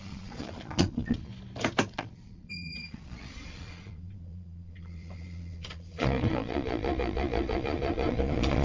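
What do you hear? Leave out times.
Deutz-Fahr Agrotron 6165.4 tractor's diesel engine heard from inside the cab: a few clicks and a short beep.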